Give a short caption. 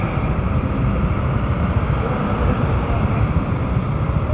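Steady noise of road traffic on a wet road: cars passing with tyres hissing on wet asphalt over a low rumble.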